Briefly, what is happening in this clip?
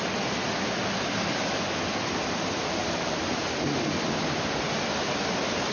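Steady rush of a mountain creek's waterfall cascading over rocks, an even, unbroken hiss.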